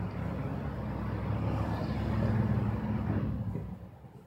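A road vehicle passing by, its low engine and road hum growing to its loudest about two and a half seconds in, then fading away.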